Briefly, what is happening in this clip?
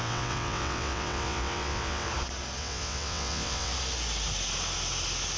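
John Deere tractor's diesel engine running steadily while the front-mounted street sweeper's rotating brushes scrub the asphalt, giving a continuous loud hiss over the engine note.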